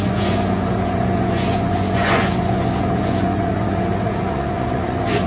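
Microwave oven running with a steady electrical hum, defrosting frozen meat that is not yet thawed.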